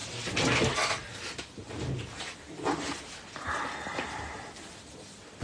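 Several short creaks and light handling noises, spaced a second or so apart, as a rubber stamp is handled on a stamp-positioning platform.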